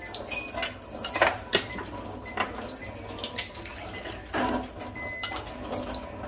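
Glass cups clinking and knocking as they are handled, with a brief high beep about four and a half seconds in.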